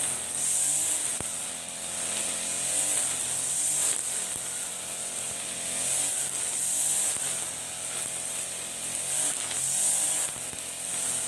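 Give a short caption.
Ogawa GX35-type four-stroke backpack brush cutter running under load.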